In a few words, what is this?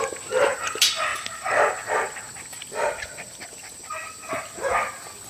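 puppy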